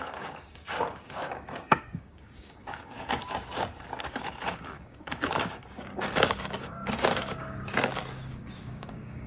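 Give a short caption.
A wooden rolling pin crushing shelled walnuts on a wooden board, giving irregular crunching and cracking.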